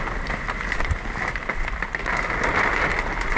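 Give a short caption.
Steady rain falling on a surface, with many small irregular drop ticks and a few louder dull knocks.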